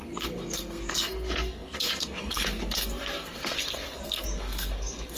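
A person chewing a mouthful of rice and tofu with the mouth working wetly: irregular lip smacks and clicks, several a second, with low thumps beneath.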